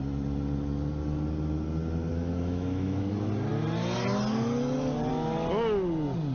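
Sport motorcycle engine under hard acceleration, its pitch climbing steadily to a peak about five and a half seconds in and then dropping sharply, as at a gear change, over a steady low engine drone.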